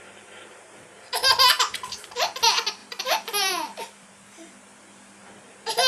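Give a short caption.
Baby laughing in high-pitched bouts.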